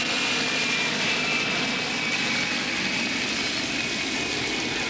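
Steady loud engine roar with a faint high whine that slowly falls in pitch.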